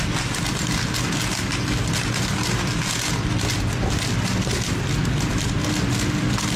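Rapid, irregular plastic clicking of a speed cube (3x3 puzzle cube) being turned by hand, over a steady low hum.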